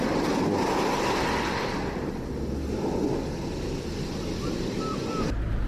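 Sea surf washing on a shore, a steady rushing noise that cuts off suddenly near the end.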